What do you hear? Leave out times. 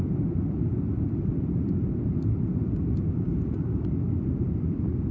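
Steady low rumble of cabin noise inside a Boeing 737 MAX-9 airliner in flight, heard from a window seat over the wing.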